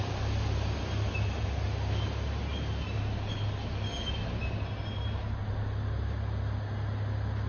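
Narrow-gauge diesel locomotive engine running with a steady low drone.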